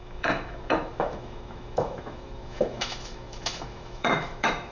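Glasses and dishes clinking on a table: a string of sharp, separate clinks and knocks, some with a brief ring, the loudest about half a second in and two more close together near the end.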